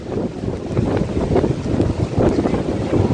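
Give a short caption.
Rough sea surging and breaking on the shore, mixed with gusting wind buffeting the microphone.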